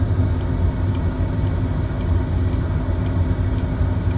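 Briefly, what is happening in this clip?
Air fryer running: a steady fan hum with a low drone and a constant tone, with faint regular ticking over it.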